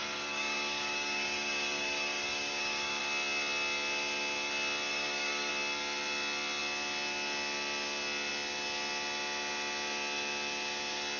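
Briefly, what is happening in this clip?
Airbus A320 engine drone heard inside the passenger cabin during the climb after takeoff: a steady, even drone made of many fixed tones over a rushing hiss, with no change in pitch or level.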